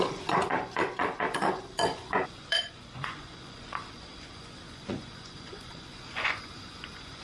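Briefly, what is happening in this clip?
A metal fork clinking and scraping against a glass mixing bowl while a tuna mixture is stirred.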